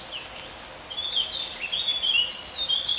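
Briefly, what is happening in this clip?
Songbirds singing, phrase after phrase of quick chirps and trills, over a faint steady hum.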